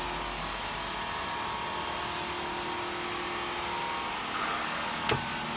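Steady whirring machine hum, with two sharp clicks a little under a second apart near the end from pushbuttons being pressed on a stainless-steel control panel.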